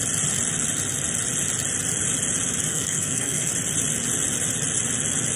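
Glassblowing bench torch flame burning with a steady, even rushing noise.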